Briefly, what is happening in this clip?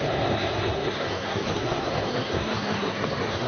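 Steady, unbroken rush of a waterfall splashing into a creek pool.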